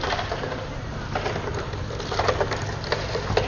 Concrete mixer, some traffic, a radio and pedestrians on the Spui.
Recorded as part of The Hague Sound City for State-X/Newforms 2010.
The Hague, The Netherlands, 19 November 2010, 13:00